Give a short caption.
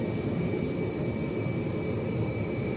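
Industrial machinery running steadily: a constant whooshing hum with a thin, high-pitched whine held over it.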